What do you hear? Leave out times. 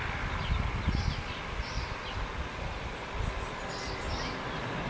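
Outdoor ambience: wind on the microphone making an uneven low rumble.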